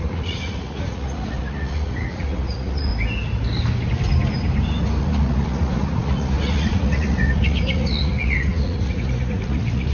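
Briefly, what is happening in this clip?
Park ambience: birds chirping in the trees over the low steady rumble of street traffic.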